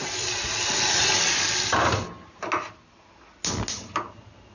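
Tap water running into a saucepan, shutting off about two seconds in, followed by a few sharp clicks and knocks.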